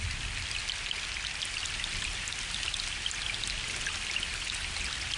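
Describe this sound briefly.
Gentle steady rain falling on a lake, with individual drops ticking through the hiss.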